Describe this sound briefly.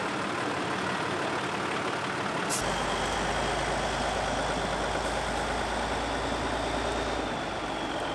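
Six-wheeled trial truck's diesel engine running as it crawls up and over a steep bank.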